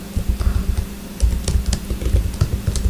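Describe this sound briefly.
Typing on a laptop keyboard: irregular runs of soft key clicks with short pauses, over a faint steady hum.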